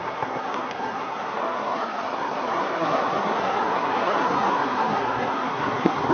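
Road traffic on a city boulevard: a steady rush of car tyres and engines that slowly grows louder as vehicles drive past close by.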